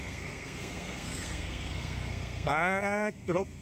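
A car engine idling with a steady low rumble. A man starts talking about two and a half seconds in.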